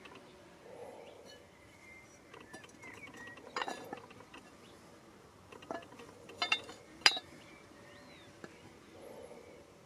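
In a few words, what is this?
furnace burner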